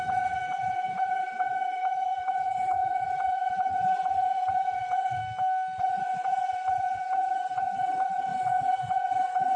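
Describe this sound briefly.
Railway level-crossing warning bell ringing while the barriers are down.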